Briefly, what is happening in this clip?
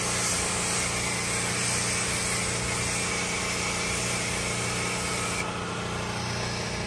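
Pressure washer running steadily: the hum of its small engine under the hiss of the spray from the wand.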